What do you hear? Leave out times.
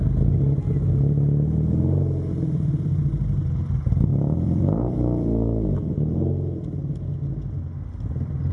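Acura Integra GSR's engine through a Skunk2 Megapower R exhaust, loud and deep, revving repeatedly during a burnout attempt.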